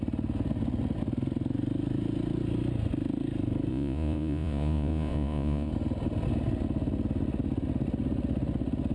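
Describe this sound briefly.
Off-road dirt bike engine running at low to moderate revs on a rough trail, the pitch rising and falling as the throttle is worked, with some clatter from the bike.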